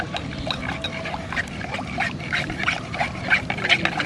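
Metal spoon stirring and scraping against a terracotta bowl, whisking milk powder into milk: quick, uneven scrapes and clinks that grow louder toward the end.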